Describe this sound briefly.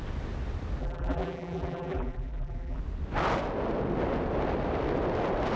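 Airflow of a paraglider in flight buffeting the camera microphone: a steady low rumble of wind noise.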